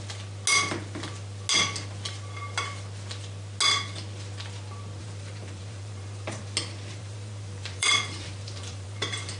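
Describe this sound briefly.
A metal spoon clinking against a glass mixing bowl as chopped salad vegetables are stirred.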